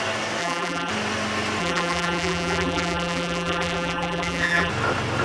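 2004 Jeep Liberty Limited's 3.7-litre V6 running at low speed as the SUV creeps into the garage, a steady engine hum. A brief high squeak sounds a little before the end.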